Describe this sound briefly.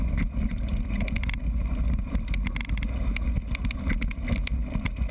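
Wind buffeting the microphone of a GoPro Hero camera carried on a mountain bike at speed, a heavy steady rumble, mixed with rattles and knocks from the bike going over a rough dirt trail.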